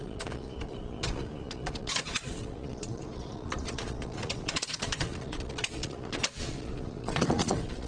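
White plastic frame of a computer DVD drive being pried and broken apart by hand and with pliers: an irregular run of sharp plastic cracks, snaps and rattles, with a longer crunching stretch about three-quarters of the way through.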